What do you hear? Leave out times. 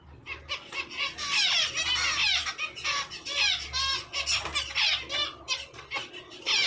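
Zebra finches, young birds among them, chirping in quick high calls, often several close together.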